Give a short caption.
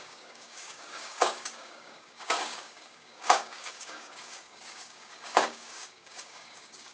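Toilet paper being torn and handled.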